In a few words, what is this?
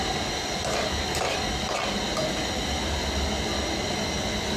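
frying pan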